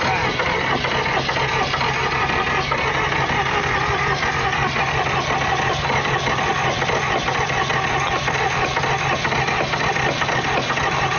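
Massey Ferguson 1010's diesel engine cranking steadily on the starter without catching, with the hiss of starting spray being sprayed into the air intake.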